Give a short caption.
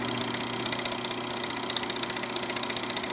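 Lumina 1.2 Auto Load film projector running: a steady motor hum under a rapid, even clatter as the film is advanced through the gate.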